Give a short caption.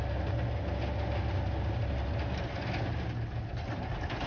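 Tractor-driven straw bedding chopper running steadily while it shreds bales and blows the straw out, an engine rumble with a steady whine on top.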